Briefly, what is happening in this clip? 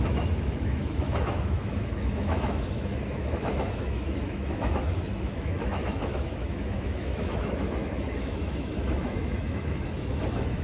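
Intermodal freight cars rolling past.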